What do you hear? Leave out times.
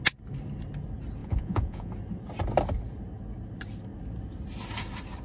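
Eating fries in a parked car: chewing with the scrape and rustle of a paper food container and scattered small clicks, over a steady low hum in the car cabin.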